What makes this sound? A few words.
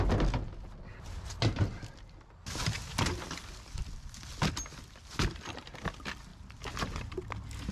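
impact wrench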